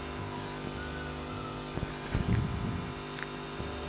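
Steady low background hum, with a single sharp click about two seconds in.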